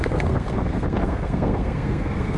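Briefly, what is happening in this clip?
Steady wind noise rushing over the microphone of a camera on a road bike moving at about 21 mph.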